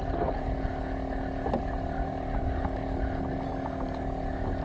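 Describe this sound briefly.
Fishing boat's inboard diesel engine running steadily, with a few sharp clicks.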